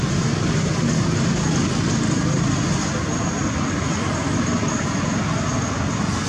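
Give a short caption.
Steady rushing outdoor background noise with no distinct events.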